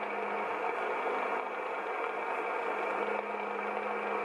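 Sony ICF-2001D shortwave receiver's speaker giving out steady static hiss on the 20 metre amateur band, with a steady low hum under it, in a gap between transmissions of an amateur radio contact.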